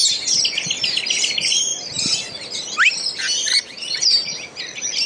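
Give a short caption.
Rainbow lorikeets chattering at a feeder.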